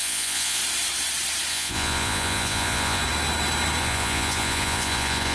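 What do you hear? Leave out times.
Southern Railway No. 630, a 2-8-0 steam locomotive, hissing steam loudly and steadily.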